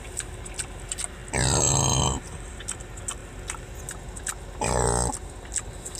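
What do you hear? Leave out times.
Pet pig giving two loud grunts.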